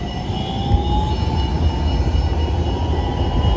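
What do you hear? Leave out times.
Electric trams on street track.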